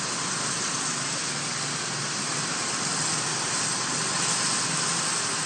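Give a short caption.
Steady background rumble and hiss, with no distinct events.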